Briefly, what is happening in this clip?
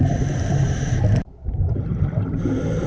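Underwater ambience recorded through a camera housing: a low rumble.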